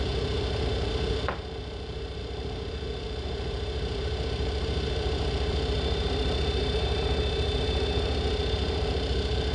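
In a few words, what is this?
lathe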